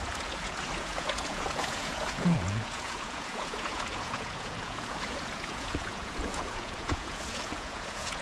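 Steady rushing of a small rocky moorland stream mixed with the swish and light crunch of footsteps through tall tussock grass.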